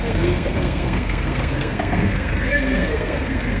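A vehicle engine running with a steady low rumble, with people's voices talking in the background and a voice calling out near the end.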